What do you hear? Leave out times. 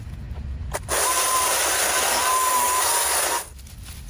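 Cordless electric saw cutting brush and small stems, run in repeated bursts with short stops between them. Its motor whine wavers in pitch as it bites into the growth.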